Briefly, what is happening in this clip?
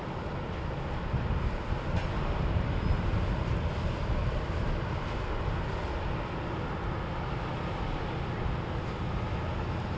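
Motorboat engines running as boats pass through the inlet.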